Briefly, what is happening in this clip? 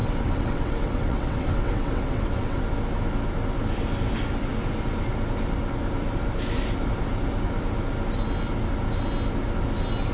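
Mercedes-Benz NG 265 articulated city bus with a ZF Ecolife automatic gearbox, its engine running steadily, heard from inside the passenger cabin.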